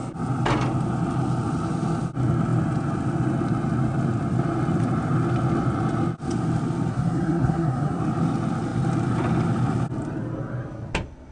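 Steady mechanical drone of a Traeger pellet grill running hot at about 400 degrees, briefly broken twice. One sharp click comes near the end.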